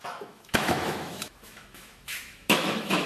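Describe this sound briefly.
Hands scrubbing a pig's head in a stainless steel basin of water: soft rubbing and sloshing.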